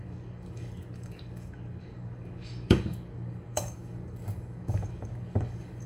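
Metal spoon tossing tabbouleh in a stainless steel mixing bowl, clinking against the bowl's side: a sharp clink about three seconds in, then several lighter ones, over a steady low hum.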